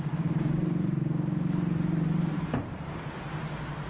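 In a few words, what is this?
motor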